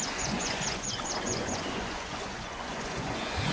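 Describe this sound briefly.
African savanna elephants splashing and sloshing in muddy river water as they bathe and play, with a few sharper splashes.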